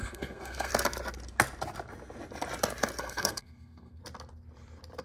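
Small plastic monster toy rolled back and forth across a wooden table on its bottom wheel, an irregular clicking and rattling that stops about three and a half seconds in.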